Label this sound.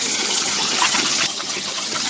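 water pipe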